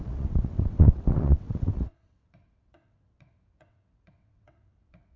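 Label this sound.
mantel clock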